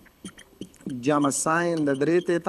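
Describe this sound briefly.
Marker pen writing on a whiteboard: a run of short scratches and taps.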